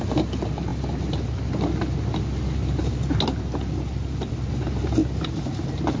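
A purse-seine fishing boat's engine running steadily under way, with water rushing along the hull and scattered light clicks and knocks over it.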